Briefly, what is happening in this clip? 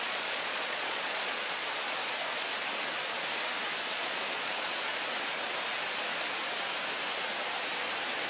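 Tall multi-stranded waterfall plunging onto rocks into a spray-filled pool: a steady, loud, hissing rush of falling water that does not let up.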